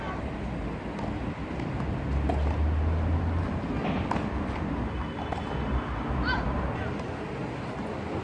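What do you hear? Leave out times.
Tennis rackets striking the ball during rallies.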